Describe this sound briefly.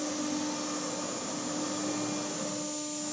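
Motionmaster 5-axis CNC router running: a steady mechanical whine over a rushing noise.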